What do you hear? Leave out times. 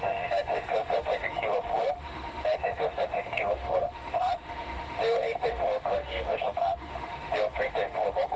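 Marine VHF radio speaker.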